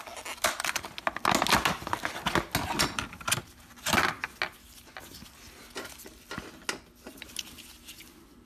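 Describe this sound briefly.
Plastic-and-card blister packaging torn open to free a wire stripper.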